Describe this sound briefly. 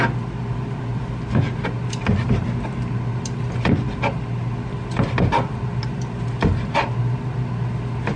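Kitchen knife slicing boiled pork on a metal tray while stainless steel tongs hold the meat.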